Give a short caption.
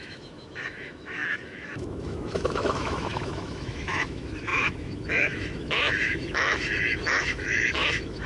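Ducklings peeping.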